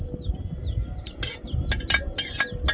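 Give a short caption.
Chickens: short, high, falling peeps repeating many times, with some clucking.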